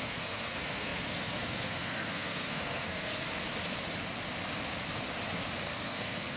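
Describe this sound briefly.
River in flood spilling over a mill dam and churning through white-water rapids below it: a steady, loud rush of water that never lets up.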